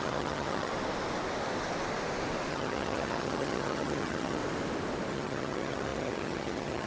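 Ocean surf breaking and washing up a sandy beach: a steady, unbroken rush.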